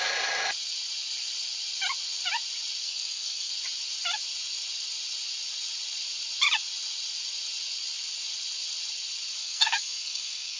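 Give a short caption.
Grizzly mini mill spindle running a flycutter at about 400–450 RPM on a very shallow pass of about 3 thou, giving a steady hum and hiss. About a dozen short, high chirps come at irregular intervals as the cutter catches only the high spots of an aluminum block that is not flat.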